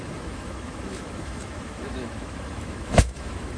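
A single loud, sharp bang about two and a half seconds in, over a steady low background rumble.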